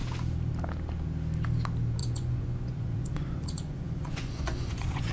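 Sparse computer keyboard keystrokes and clicks, a few at a time, over a steady low hum.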